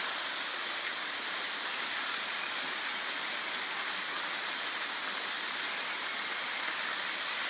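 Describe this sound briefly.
Steady rush of falling water from pool waterfalls and splash-pad water jets.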